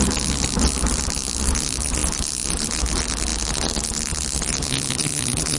The sound of a fly upside down, sort of dying on my kitchen table. Recorded by me on a Tascam DR-05.
die, dies, flies, fly, meurre, mourir, wing